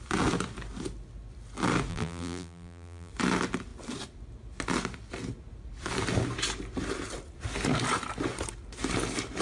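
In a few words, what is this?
slime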